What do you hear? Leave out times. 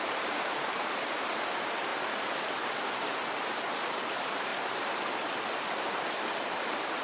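Spring-fed stream rushing over mossy rocks near its spring outlets.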